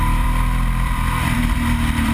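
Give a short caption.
Yamaha TDM 900's parallel-twin engine running under way, its pitch rising and falling repeatedly as the bike accelerates and eases off.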